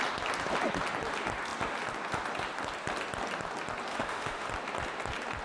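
A seated audience applauding steadily, many hands clapping in a dense patter that eases off slightly toward the end.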